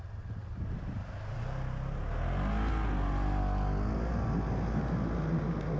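Side-by-side UTV engine revving under load, its pitch rising and falling with the throttle, growing louder about one and a half seconds in.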